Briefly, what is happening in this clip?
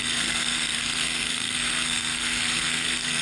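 Vintage unlimited hydroplane's engine running hard at speed, heard from the cockpit over heavy rushing wind and water spray. The engine note holds steady.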